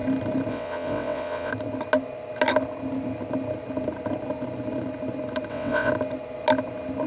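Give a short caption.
Small metal camera parts, a Hasselblad 2000FC mechanism plate and gear wheel, being handled and cleaned with a cotton swab: soft rubbing and scattered sharp clicks and taps, a dozen or so.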